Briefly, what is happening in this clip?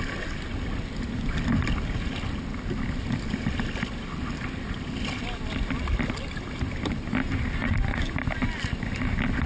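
Wind rumbling on the microphone of a kayak-mounted camera, with water splashing and dripping from paddle strokes. Faint voices of nearby kayakers now and then.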